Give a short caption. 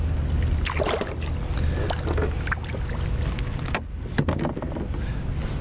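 Low wind rumble on the microphone and water lapping around a kayak.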